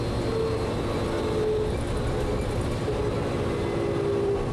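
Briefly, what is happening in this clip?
Interior ride noise of a 2003 New Flyer DE40LF diesel-electric hybrid bus: the Cummins ISB diesel running with a steady low hum under the whine of the Allison EP40 hybrid drive.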